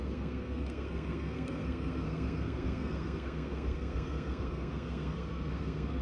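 Steady low drone of heavy diesel engines working hard under load: a loaded log truck pulling uphill with a tractor helping it.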